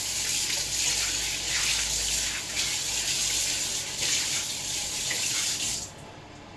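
Kitchen tap running into a sink, with water splashing as a wok is rinsed out. The water stops about six seconds in, and a single faint click follows near the end.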